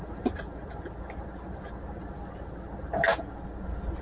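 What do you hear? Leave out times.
A few short clicks and knocks of hand tools being handled on a workbench and a screwdriver being set against a screw in a printer's plastic casing.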